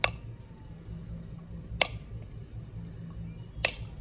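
Back of a chef's knife striking a whole brown coconut along its seam to crack the shell: three sharp knocks about two seconds apart, over a steady low rumble.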